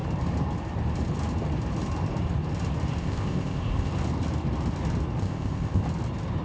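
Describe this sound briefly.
Interior running noise of a Virgin Trains Class 390 Pendolino electric train at speed, heard inside the carriage: a steady low rumble of wheels on rail with scattered light clicks.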